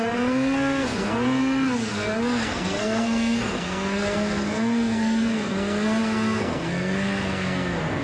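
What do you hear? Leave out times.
Snowmobile two-stroke engine revving and easing off again and again as the sled ploughs through deep powder, heard at a distance.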